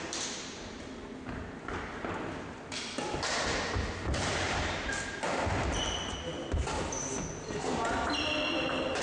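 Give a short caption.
Badminton doubles rallies in a reverberant sports hall: irregular sharp cracks of rackets striking the shuttlecock, thuds of footsteps and short high squeaks of shoes on the wooden floor.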